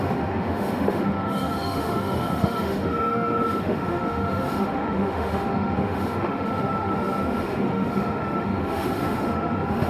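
MEMU train's underfloor air compressor running steadily while building air pressure, a constant machine noise with a steady high whine over a low hum.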